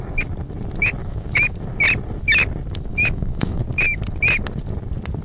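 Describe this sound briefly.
Mouse squeaking and scurrying.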